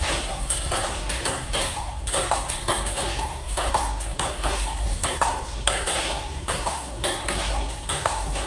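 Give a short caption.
Table tennis rally: the ball clicking off the bats and bouncing on the table in a quick, steady run of light knocks.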